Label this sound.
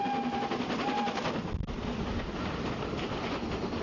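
steam locomotive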